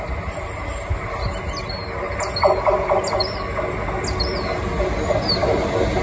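Electric multiple-unit passenger train approaching a station, its rumble growing steadily louder as it nears. Small birds chirp several times over it.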